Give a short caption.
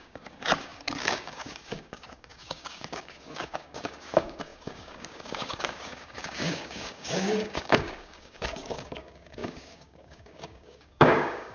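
Cardboard box and packaging being opened and handled.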